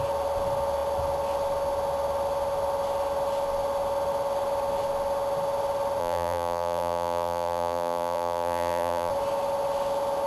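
Steady electrical hum, a constant pair of tones over a faint hiss, with nothing else standing out.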